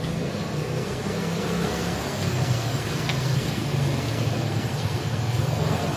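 A steady low mechanical hum over a constant background hiss, with a few faint ticks.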